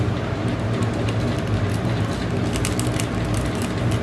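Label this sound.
room hum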